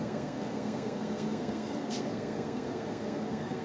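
Steady room tone: a low hum with an even hiss, and one faint click about two seconds in.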